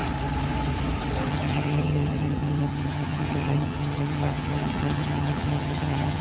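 Exhaust of a 1964 Chevrolet Impala running steadily at low revs as the car rolls slowly, with a slight rise in pitch about one and a half seconds in.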